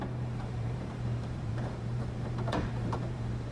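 Light plastic clicks and taps as a plastic vent screen is handled and pressed into the vent openings of a portable toilet's plastic side panel, with one sharper click about two and a half seconds in. A steady low hum runs underneath.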